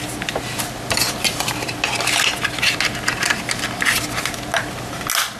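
Small plastic clicks and taps as a battery is seated in a CamRanger wireless camera controller and its plastic back cover is fitted back on, with one sharper snap about five seconds in.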